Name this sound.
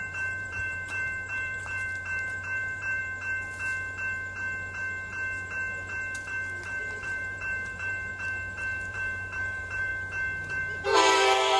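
crossing bell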